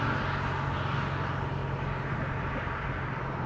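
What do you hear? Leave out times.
A steady low hum.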